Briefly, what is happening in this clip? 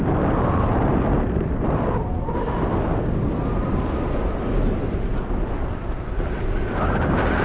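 Airflow buffeting the 360 camera's microphones while flying under a BASE parachute canopy.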